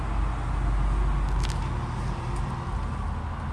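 Steady low rumble of outdoor urban background noise, with one faint click a little before halfway.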